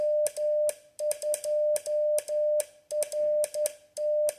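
CW Morse code: the transceiver's sidetone, a steady tone of about 600 Hz keyed in dots and dashes by a photosensitive relay that follows a smartphone's flashing light. A sharp click from the relay marks each on and off.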